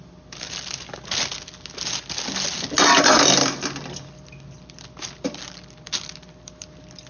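Plastic oven bag crinkling and rustling as it is handled, loudest for about a second some two and a half seconds in, then a few light rustles and clicks.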